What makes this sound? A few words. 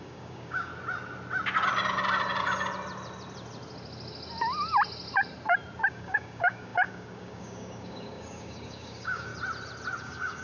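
turkey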